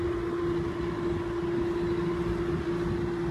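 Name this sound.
tractor engine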